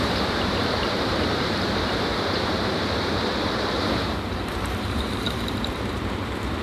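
A steady rushing noise, then from about four seconds in, hot water poured from a kettle onto ground coffee in a portable coffee maker, with faint crackling ticks.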